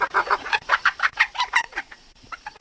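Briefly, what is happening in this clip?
Poultry clucking.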